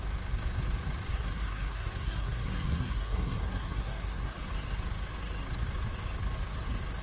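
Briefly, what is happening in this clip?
Isuzu aerial work truck's engine idling: a steady low rumble.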